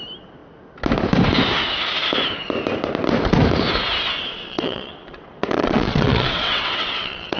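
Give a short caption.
Aerial firework shells bursting in quick volleys: sharp bangs and crackling, with high whistles that waver and fall in pitch.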